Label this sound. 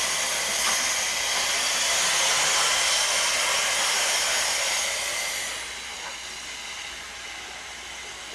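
steam locomotive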